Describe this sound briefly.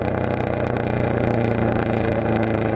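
Motorcycle engine running under way at speed over a steady rush of wind and road noise.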